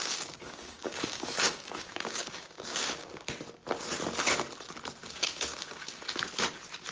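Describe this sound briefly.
Brown kraft-paper shopping bag being opened and handled by hand.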